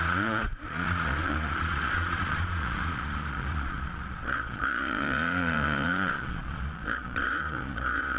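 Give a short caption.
A Yamaha YZ250F's four-stroke single-cylinder engine being ridden hard on a motocross track, heard from the rider's helmet. Its pitch rises and falls again and again as the throttle is opened and closed.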